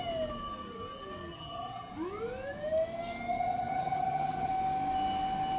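Fire truck sirens wailing, more than one sounding at once. The main tone falls away, sweeps back up about one and a half seconds in, holds high, and begins to fall again near the end.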